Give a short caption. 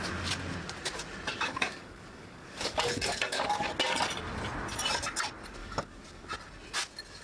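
Metal tools and metal parts clinking and clattering on a concrete floor, a string of sharp knocks with quieter handling between, as a homemade metal motorcycle wheel chock is handled and put together.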